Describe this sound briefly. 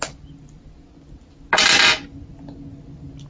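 Plastic bead toys handled by Amazon parrots and knocking on a glass tabletop.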